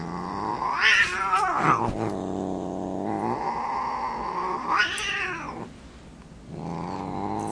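Siamese cat growling: three long, low drawn-out growls, each swelling into a high wavering yowl before dropping back. It is an aggressive warning at the dog it is squaring up to.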